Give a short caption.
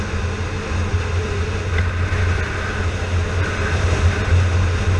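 Yamaha FZ6R motorcycle's 600 cc inline-four engine running at a steady cruise, mixed with wind and road noise.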